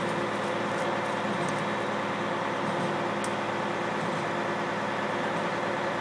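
A truck engine idling with a steady, even hum.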